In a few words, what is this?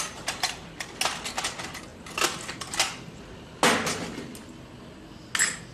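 handled objects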